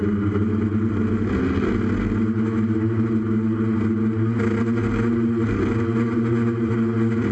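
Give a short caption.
Brushless Tiger motors and propellers of a 6S Iconic-X FPV multirotor in flight, a steady multi-tone buzz that wavers slightly in pitch with throttle, heard from the camera on board the aircraft.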